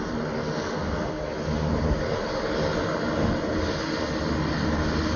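Beechcraft King Air 350 twin turboprop taxiing, its two PT6A turboprop engines running at low power. A steady propeller drone with turbine hiss, holding an even level throughout.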